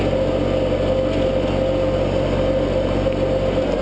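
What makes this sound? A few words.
tractor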